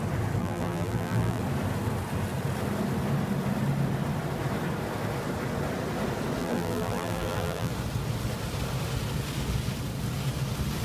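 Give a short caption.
Christ Sirius rollover car wash heard from inside the car's cabin: green rotating brushes scrub over the body and windows amid spraying water, over a steady low hum of the machine.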